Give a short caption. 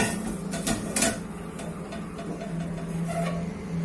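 Aluminium pan clinking and knocking against the metal pan support of a gas hob as it is set down on a burner.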